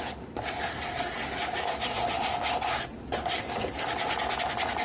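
A StazOn ink pad rubbed in quick scuffing strokes over a collaged paper book cover to pick up its raised texture. There are two brief pauses, about half a second in and about three seconds in.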